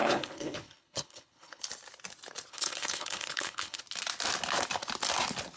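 Foil wrapper of a Panini Illusions basketball card pack crinkling and tearing as it is pulled open by hand: an irregular run of crackles, busiest from about three to five and a half seconds in.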